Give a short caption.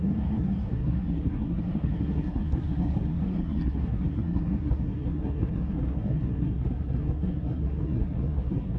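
Harley-Davidson trike's V-twin engine running steadily while riding.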